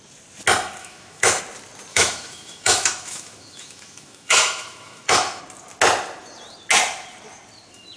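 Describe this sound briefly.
A machete chopping into a bamboo stem.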